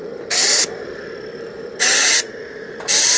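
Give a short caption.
Repeated short blasts of compressed air from an air blow gun into the intake of a homemade Kamps gas turbine, spinning the rotor up for a start.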